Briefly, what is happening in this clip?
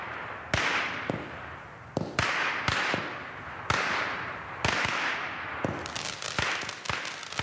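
Black Cat Fireworks Fiesta, a 96-shot 200-gram consumer fireworks cake, firing shot after shot.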